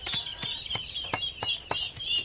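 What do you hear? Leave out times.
A long blade chopping leafy greens on a wooden chopping stump: a rapid, steady run of knocks over a steady high-pitched buzz.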